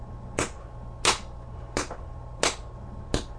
Sound effects > Human sounds and actions
FGHTImpt-Blue Snowball Microphone, CU Smacks, Hand Nicholas Judy TDC
Blue-brand, Blue-Snowball, fight, foley, hand, smacks